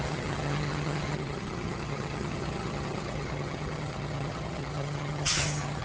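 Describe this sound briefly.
Dump truck's diesel engine running steadily at idle.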